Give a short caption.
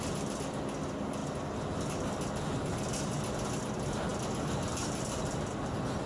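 Scania East Lancs OmniDekka double-decker bus on the move, heard from inside: a steady din of diesel engine and road noise with scattered rattles.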